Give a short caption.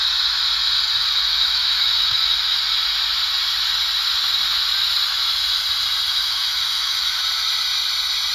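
Steady hissing, rushing noise played by the DCC sound decoder of a Piko HO Vossloh G6 model locomotive through its small speaker, with no bass.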